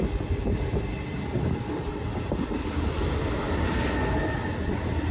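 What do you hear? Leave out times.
Running noise of an old Medie Distanze passenger coach heard through its open window: a steady low rumble and rush of air, with the wheels knocking irregularly over rail joints.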